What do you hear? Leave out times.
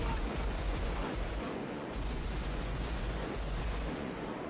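Sustained automatic rifle fire in a city street, the shots running together into a dense, echoing clatter.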